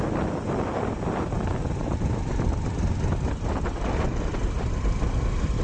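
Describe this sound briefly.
Motorcycle riding along a road.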